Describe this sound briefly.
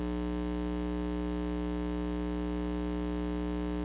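Steady electrical mains hum with a stack of buzzing overtones, unchanging throughout; no sound from the stage performance comes through.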